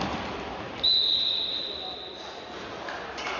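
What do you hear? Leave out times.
A futsal ball being kicked and bouncing on a hard indoor court, with voices echoing around a large sports hall.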